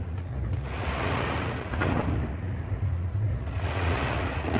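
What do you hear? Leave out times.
Fireworks from the Taipei 101 display going off in rapid succession: a continuous low booming rumble.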